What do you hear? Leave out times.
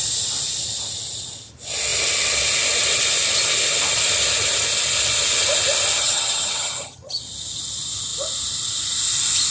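A snake hissing defensively.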